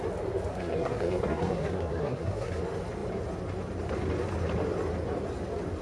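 Steady running rumble of a 15-inch gauge passenger train moving along the track, heard from aboard a carriage.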